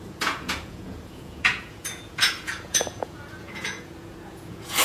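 Kitchen utensils being handled: a series of short scrapes and light clinks, spaced irregularly about every half second, over a faint steady hum.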